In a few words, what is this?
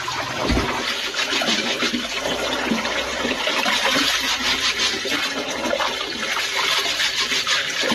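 running water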